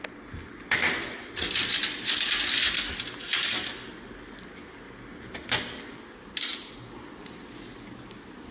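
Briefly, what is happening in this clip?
Steel surgical instruments clicking and clinking.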